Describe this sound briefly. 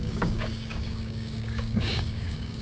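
Steady low hum of a charter fishing boat's idling engine, with wind and water noise.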